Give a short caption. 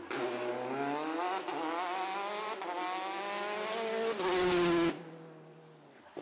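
Peugeot 208 rally car engine at high revs, climbing in pitch through several quick gear changes as the car accelerates towards the listener.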